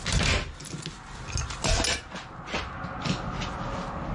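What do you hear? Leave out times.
Ratchet tie-down straps being released from around an ATV tire.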